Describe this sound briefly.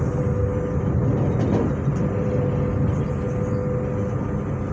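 Z 20738, a Z2N-family double-deck electric multiple unit, running: a steady rumble under whining tones from its traction equipment, one of which rises slowly in pitch.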